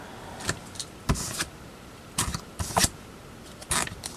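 Sleeved trading cards being handled on a cloth playmat: several short, separate rustles and scrapes as cards are picked up and slid.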